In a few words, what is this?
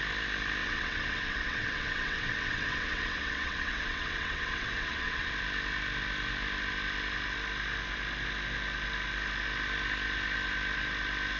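paramotor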